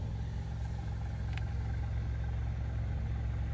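A 2020 Toyota Camry XSE's 2.5-litre four-cylinder engine idling steadily, heard from behind the car near the exhaust tips.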